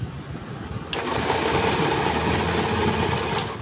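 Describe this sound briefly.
Electric domestic sewing machine running in stop-start bursts as it sews zigzag stitches into cloth.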